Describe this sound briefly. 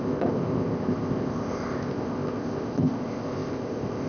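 A vehicle moving slowly over a grass field, with a steady low engine hum and rumble.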